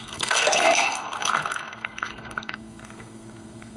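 Ice cubes rattling and clinking in ribbed glass tumblers as iced espresso is poured back and forth between two glasses to mix it. The clatter stops a little under three seconds in.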